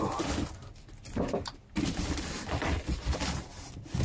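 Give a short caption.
Plastic wrapping (bin bag and cling film) crinkling and rustling on and off as tools are unwrapped, with small knocks of handled tools.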